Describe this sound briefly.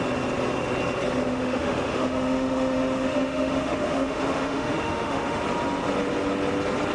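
Porsche race car's engine heard from inside the cockpit under full acceleration.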